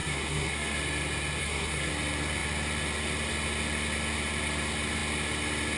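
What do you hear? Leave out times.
Cessna 172 light aircraft's piston engine and propeller droning steadily, heard from inside the cabin.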